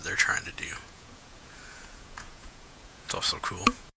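Speech: soft Japanese dialogue from the anime episode, a short phrase near the start and another near the end.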